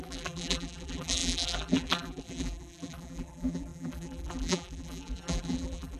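Plastic shrink-wrap crinkling and crackling as it is peeled and torn off a cardboard box, in irregular rustles and snaps.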